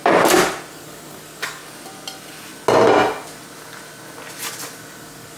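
Two loud knocks about two and a half seconds apart: an upturned glass loaf dish knocked down on a bamboo cutting board to turn out a cooked chicken terrine. A faint rustle of plastic film being peeled off the loaf follows.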